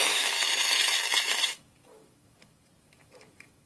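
Aerosol shaving cream can (Barbasol) spraying foam: a loud, even hiss for nearly two seconds that cuts off sharply, followed by a few faint clicks.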